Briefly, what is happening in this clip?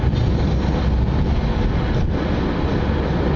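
Steady road noise inside a moving car: a low rumble of tyres and engine with wind noise.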